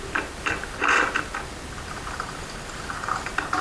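Irregular clicks and short clatters over a loud, steady hiss, heard through a low-quality Skype call recording.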